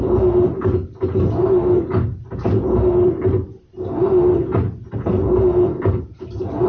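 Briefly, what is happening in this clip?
Samsung front-loading washing machine mid-wash.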